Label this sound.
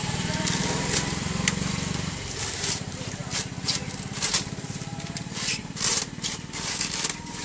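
bamboo strips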